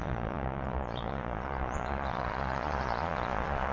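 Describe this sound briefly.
Steady outdoor background rumble and hiss, with faint, brief chirps from small garden birds scattered through it.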